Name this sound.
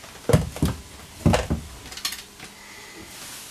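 cordless drill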